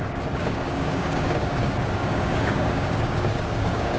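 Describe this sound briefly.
Medium-size bus running along the road, heard from inside the cabin: a steady engine drone with road noise, the engine note shifting pitch several times as the speed changes.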